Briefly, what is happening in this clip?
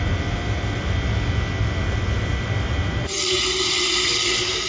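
Liquid nitrogen boiling off with a hiss as it is poured from a thermos onto a concrete floor and over a hand.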